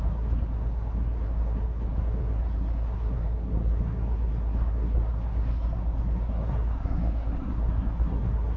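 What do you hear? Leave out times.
MAN truck on the move at steady speed: an even, low drone of diesel engine and road noise that stays constant throughout.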